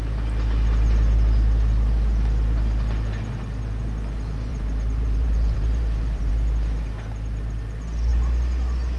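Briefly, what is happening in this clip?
Diesel railcar pulling away under power, its engine giving a low steady drone that swells and eases as the train moves off.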